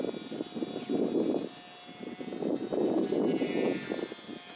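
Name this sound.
RC airplane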